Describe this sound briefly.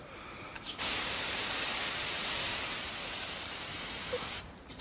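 Hand pump-up pressure sprayer hissing as it sprays a fine mist onto tomato plants.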